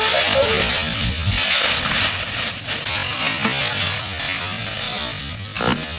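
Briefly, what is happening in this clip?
Dry leaves crunching and rustling under two people scuffling.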